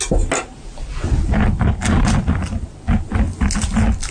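Close-miked ASMR mouth sounds acting out eating: a run of irregular wet clicks and smacks with low, muffled bumps, busiest from about a second in.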